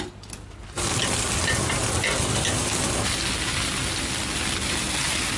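Meat sizzling on a hot barbecue, a dense hiss with small crackling pops that starts suddenly about half a second in, after a few faint clicks.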